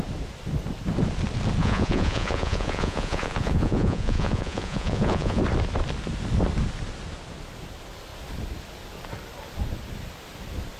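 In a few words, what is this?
wind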